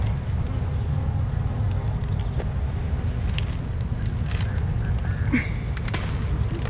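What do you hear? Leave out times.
Insects buzzing around a wild honeybee comb: a steady, rapidly pulsing high trill over a low steady hum. A few sharp snips of pruning shears cut through.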